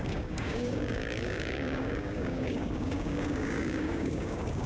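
Dirt bike engine running hard under load, its pitch rising and falling as the throttle changes, with the rush of riding noise underneath. A second dirt bike runs close alongside.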